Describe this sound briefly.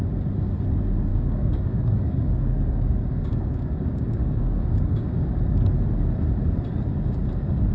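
Steady low rumble of a car driving along at an even speed: tyre and engine noise with no rise or fall.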